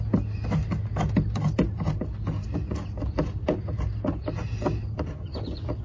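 Screwdriver tightening a worm-drive hose clamp on the air intake duct at the mass airflow sensor, giving a run of light clicks about two or three a second. Two brief hisses come near the middle and near the end.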